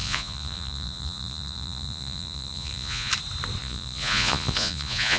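Footsteps and rustling through dry grass and loose garden soil, with a few light knocks and louder rustling near the end. A thin, steady high-pitched tone runs underneath.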